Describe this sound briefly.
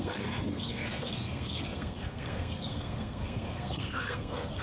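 Crows cawing now and then in the background, several short harsh calls, over soft sounds of eating by hand.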